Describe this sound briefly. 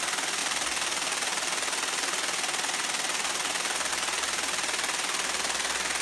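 48-spindle tubular cord braiding machine running at speed: a steady, dense, high-pitched clatter of its bobbin carriers, gears and chain drive, unbroken throughout.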